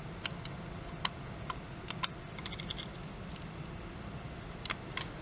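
Irregular light metallic clicks and taps of hand tools working at the valves of an engine cylinder head during a valve stem seal change, about a dozen scattered clicks, over a steady low hum.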